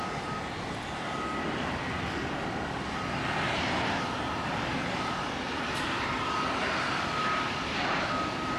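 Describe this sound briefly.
Jet engines of an American Airlines Airbus A320-family airliner landing and rolling out on the runway.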